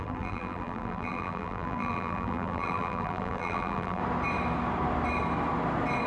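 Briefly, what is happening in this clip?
Tri-Rail EMD GP49 diesel-electric locomotive running as it rolls into the station.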